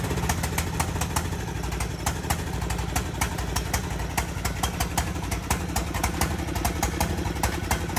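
Lawn mower's small petrol engine running steadily and loudly, having just fired up after being worked on.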